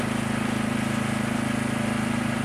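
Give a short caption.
Murray lawn mower's engine running steadily while bagging leaves.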